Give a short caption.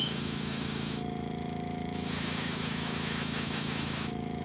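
Airbrush spraying paint in repeated on-off bursts as the trigger is pressed and released.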